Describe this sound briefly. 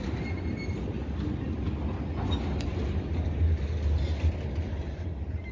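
Freight train cars, open-top hoppers and a tank car, rolling past: a steady low rumble of steel wheels on the rails with scattered clicks and clanks.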